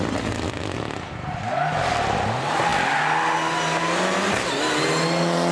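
Mitsubishi Lancer Evolution IX rally car's turbocharged four-cylinder engine revving hard as the car accelerates out of a corner. Its pitch climbs, drops at a gear change about four and a half seconds in, then climbs again. Tyres squeal briefly about one and a half seconds in.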